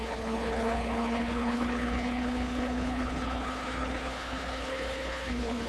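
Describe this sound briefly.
Onboard sound of a BMW M3 GT's V8 race engine pulling down a straight, holding a nearly steady pitch.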